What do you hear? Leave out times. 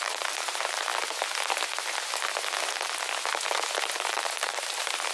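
Steady rain falling: an even hiss with many close, sharp drop hits scattered through it.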